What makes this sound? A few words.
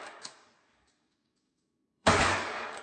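rifle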